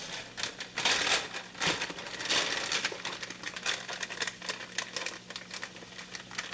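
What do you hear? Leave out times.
Plastic zip-top freezer bag crinkling and rustling as it is handled and opened.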